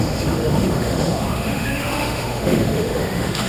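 Hockey play at the far end of an indoor rink, echoing in the hall: players' voices calling, with scattered clacks of sticks and puck.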